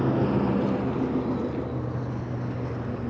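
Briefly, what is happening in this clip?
Low, steady diesel-engine hum from a freight train's locomotives.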